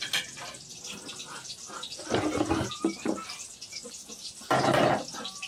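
A knife and plastic kitchenware being handled: light knocks and scrapes, with a louder clatter about four and a half seconds in.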